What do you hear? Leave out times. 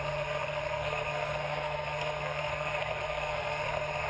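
Honda CBR1000RR Fireblade sport bike riding at a steady cruising speed, heard from a camera mounted by the front wheel: loud wind and tyre rush over a steady whine from the running engine.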